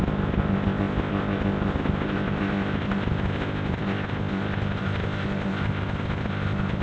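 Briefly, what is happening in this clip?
Motorcycle engine running steadily at cruising speed, picked up loud by a camera clamped to the frame right next to the engine block.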